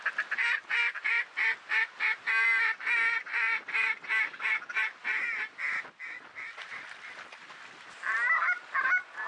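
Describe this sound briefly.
Ducks quacking in quick runs of short calls, one run of about eight quacks fading away.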